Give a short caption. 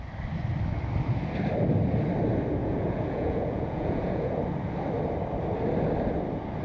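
Steady rushing noise of wind buffeting the microphone, mixed with the rumble of passenger trains running on the tracks below.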